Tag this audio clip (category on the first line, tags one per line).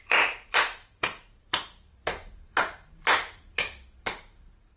Sound effects > Human sounds and actions
AV2
clap